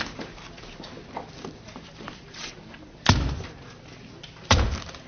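Two dull thuds about a second and a half apart, from pages being pressed by hand against a pinned-up wall board, with faint paper handling before them.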